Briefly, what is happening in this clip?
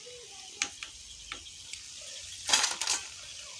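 Pakoras frying in hot oil in a wok, sizzling faintly.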